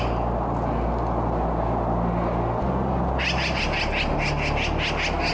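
Black-billed magpie mobbing chatter: a rapid run of harsh, rasping calls, about five a second, lasting about two seconds from a little past halfway, with the last couple of calls of an earlier run at the very start. A steady low background noise lies under it.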